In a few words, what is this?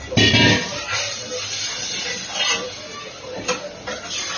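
cooking pan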